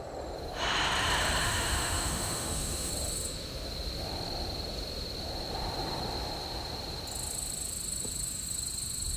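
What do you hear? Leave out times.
Outdoor ambience.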